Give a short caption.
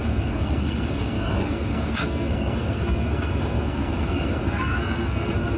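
1980s passenger train running along the line, heard from inside the carriage.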